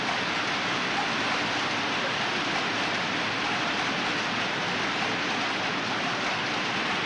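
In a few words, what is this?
noise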